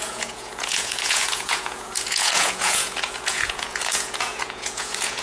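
Plastic-foil wrapper of a baseball card pack crinkling and crackling in the hands as it is opened, in rapid clusters with the loudest burst around the middle.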